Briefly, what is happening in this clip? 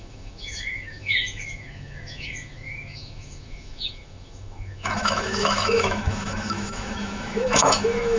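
Chef's knife chopping walnuts on a hard cutting board: a run of sharp knocks as the blade strikes the board.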